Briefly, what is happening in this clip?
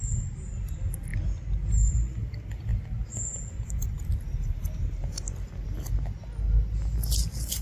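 Close-up macaque mouth sounds: scattered soft wet clicks and smacks over a low rumble.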